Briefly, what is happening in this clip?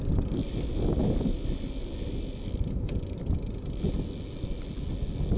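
Wind buffeting the microphone of a bicycle-mounted action camera as the bike rolls along an asphalt street, a steady low rumble with louder swells.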